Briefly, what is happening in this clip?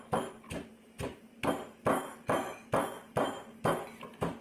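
Stone pestle pounding coarse salt, red chilli and garlic in a granite mortar.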